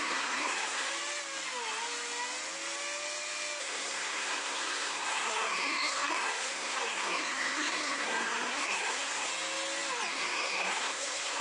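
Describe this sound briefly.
Corded electric chainsaw cutting into clay mixed with sand.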